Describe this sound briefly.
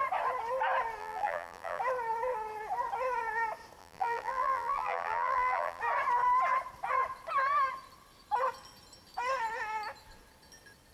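Young Griffon bleu de Gascogne hounds baying out of sight in the brush, in repeated bouts of quick, wavering cries: hounds giving voice, as they do on the scent of game.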